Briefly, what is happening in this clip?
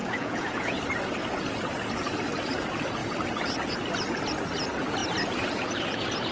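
A waterfall rushing steadily.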